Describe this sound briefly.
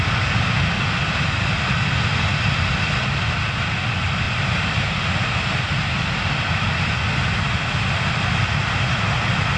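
Antonov An-124-100's four Progress D-18T turbofan engines running steadily at low power, a high whine over a low rumble.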